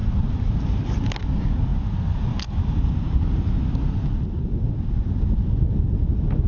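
Wind rumbling steadily on the microphone, with a few sharp clicks as a filleting knife cuts into the tough skin of a red bait sea squirt.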